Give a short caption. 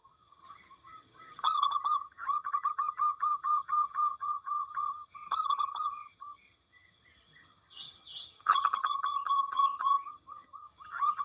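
Zebra dove (perkutut) singing.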